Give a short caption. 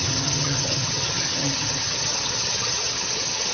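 Mutton frying in ghee in a pot: a steady sizzling hiss while shredded cabbage is dropped in on top.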